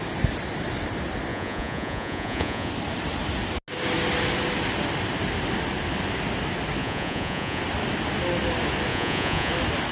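Steady rush of ocean surf breaking on the reef and beach below, with a brief gap about three and a half seconds in.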